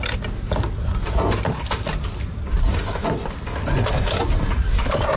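Hands handling an air filter and rubber intake hose: scattered light clicks and knocks as the parts are pushed and fitted together.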